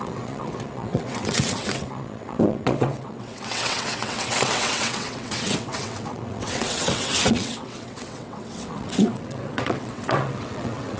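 Tissue paper rustling and a cardboard shoebox being handled as sandals are unwrapped, with two longer stretches of rustling in the middle and several sharp knocks and taps.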